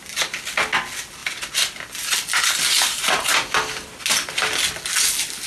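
Plastic and card packaging being handled: irregular crinkling and rustling with scattered light clicks and taps as pieces are set down on the tabletop.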